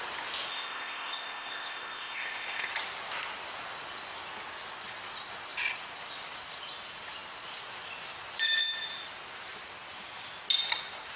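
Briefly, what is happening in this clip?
Steel spanner clinking on nuts and the metal gear plate of a Hobart A200 mixer's gearbox as the gear retaining nuts are done up: scattered light clicks.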